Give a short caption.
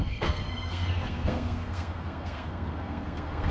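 Steel hydraulic floor jack being let down and rolled out from under a car across concrete.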